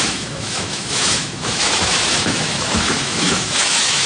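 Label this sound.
bubble wrap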